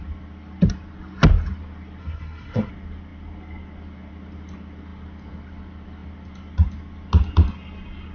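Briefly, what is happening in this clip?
About six sharp clicks and taps, singly and in pairs.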